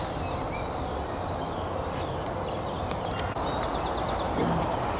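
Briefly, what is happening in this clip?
Outdoor background ambience.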